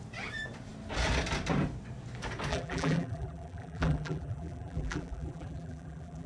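About four short knocks and bumps over a steady low hum, the loudest about two and a half seconds in.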